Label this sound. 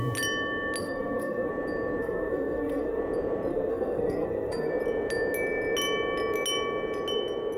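wind chime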